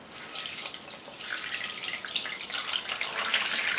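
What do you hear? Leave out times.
Hand leatherworking on a leather chisel sheath with a knife and small hand tools: scattered light clicks and cuts.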